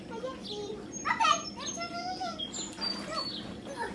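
A child's voice calling out without clear words about a second in and again shortly after, with thin high chirps in the background.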